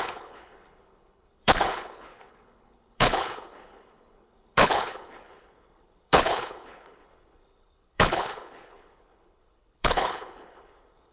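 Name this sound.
pistol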